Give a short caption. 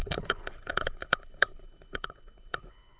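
Irregular sharp knocks and clatter as a small plastic RC jet boat's hull bumps and scrapes over stones in water too shallow for it, with water splashing. It is heard up close through an onboard sports camera's waterproof case.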